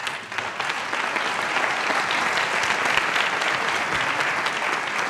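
An audience applauding, breaking out at once and keeping up steadily.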